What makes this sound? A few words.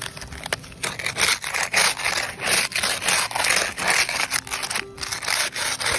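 ice scraper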